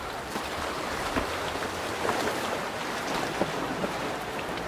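Steady rushing outdoor noise of wind and sea waves on a rocky shoreline, with scattered small clicks and crunches of footsteps on the rocks.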